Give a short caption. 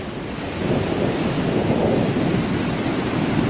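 Strong calima sandstorm wind buffeting the microphone.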